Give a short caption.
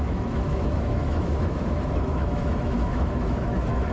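Metso 130 jaw crusher crushing blasted limestone: a loud, steady rumble and rattle of rock being broken between the jaws.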